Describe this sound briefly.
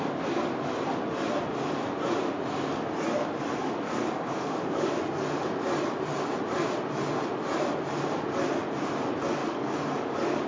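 Focus Alpha-Jet A2 UV printer running a rotary print on a mug in its mug jig: a steady mechanical whirr and hiss with a faint fast regular pulse running through it.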